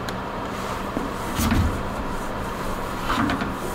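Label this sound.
computer mouse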